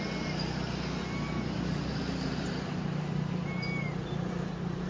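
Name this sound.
monkey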